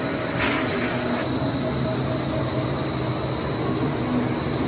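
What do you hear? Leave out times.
Plastic pelletizing line running: a steady machine hum with several steady motor tones, changing abruptly a few times as different parts of the line are heard.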